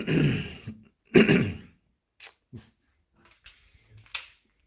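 Two short vocal sounds near the start, the second louder, then a scatter of light clicks and taps as a pair of plastic sunglasses is picked up off a table and put on.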